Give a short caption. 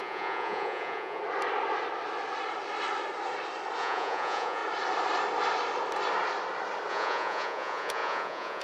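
Boeing 737-300's two CFM56-3 turbofan engines on final approach, a steady high whine over a rushing roar that grows louder as the jet comes overhead.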